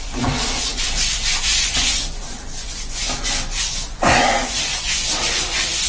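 Hands rubbing skin cream into bare arms and shoulders in repeated rubbing strokes, with one knock about four seconds in.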